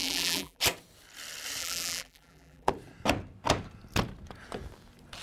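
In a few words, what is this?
cordless driver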